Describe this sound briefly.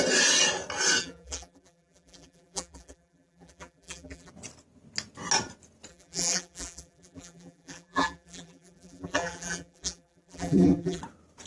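Metal spoon scraping and clinking against a pot in irregular strokes, mixing cold rice into leftover jjapaghetti sauce.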